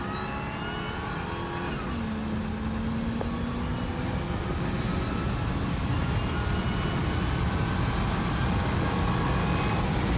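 Ford Lobo (F-150) PowerBoost hybrid's twin-turbo V6 under hard acceleration, heard inside the cab. The engine note climbs, drops back at an upshift about one and a half seconds in, then climbs again more slowly over a heavy low road rumble.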